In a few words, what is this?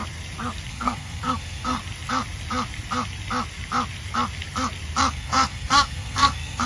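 waterfowl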